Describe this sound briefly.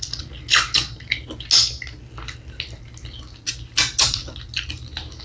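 Close-miked eating of snow crab legs: scattered sharp crackles as shells are cracked and meat pulled out, with wet mouth smacks and sucking as sauce is licked off fingers.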